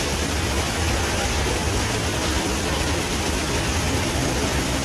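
Steady rushing noise with a low rumble underneath.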